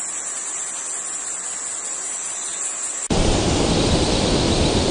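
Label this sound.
bird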